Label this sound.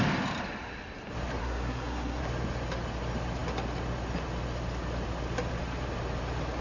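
car engine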